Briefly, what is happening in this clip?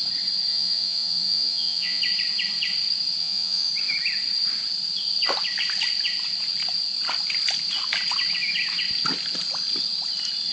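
Forest insects droning on one steady high note.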